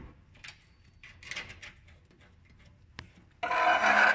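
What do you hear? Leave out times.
Scraping and rubbing as a threaded metal cable connector is pushed onto a panel socket and screwed on.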